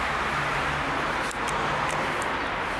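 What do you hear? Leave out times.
Steady road traffic noise from cars on a street, with a continuous low hum underneath.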